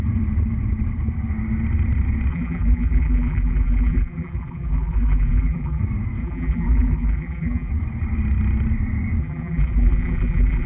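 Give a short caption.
Radio-controlled truck driving over a tiled floor, heard from a camera mounted on it: a loud, steady rumble of its motor, gears and wheels with a higher whine on top, easing briefly now and then.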